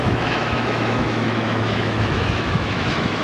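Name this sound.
jet engine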